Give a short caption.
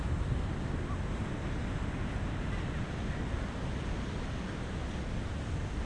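Steady rushing of wind over the microphone mixed with the wash of ocean surf, heaviest in the low end.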